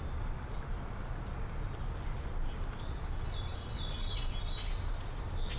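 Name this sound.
bird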